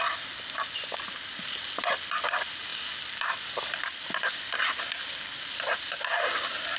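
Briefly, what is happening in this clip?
Diced vegetables sizzling in hot oil in a black square pan while a metal spoon stirs and scrapes against the pan in quick clusters of clicks.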